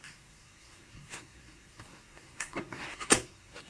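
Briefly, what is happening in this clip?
Bubble wrap being pulled off a box and crumpled by hand.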